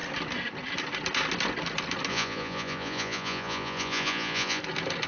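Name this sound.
electric motor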